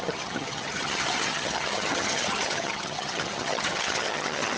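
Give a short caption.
Water splashing and washing, a hooked bluefish thrashing at the surface among small waves breaking on rocks.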